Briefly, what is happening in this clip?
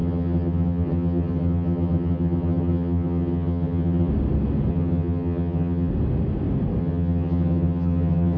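Steady drone of an Airbus A319's jet engines heard inside the passenger cabin, with a constant hum running through it.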